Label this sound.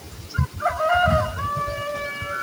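rooster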